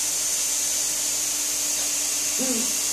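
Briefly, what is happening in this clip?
Dremel rotary sanding tool left running, a steady high hiss over a steady hum.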